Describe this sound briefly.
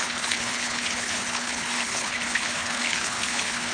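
Heavy rain and pouring water splashing steadily, with a faint steady hum underneath for most of it.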